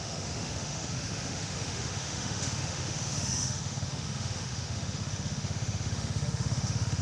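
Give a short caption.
Steady low rumble of motor vehicle engines, swelling and easing slightly but never stopping.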